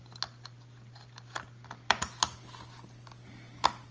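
A handful of irregular sharp clicks and taps as a Civivi Elementum pocketknife and its titanium handle scales are handled and fitted together on a wooden tabletop. There is a small cluster of clicks about two seconds in and another single click near the end.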